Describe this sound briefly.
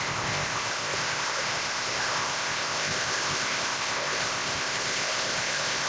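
Large waterfall.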